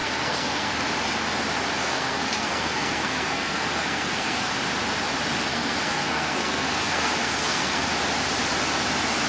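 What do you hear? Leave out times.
Train drawing slowly into a station platform.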